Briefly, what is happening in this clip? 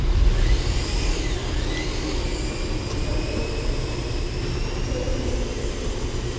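Small electric motor and propeller of a micro RC airplane whining as it flies past.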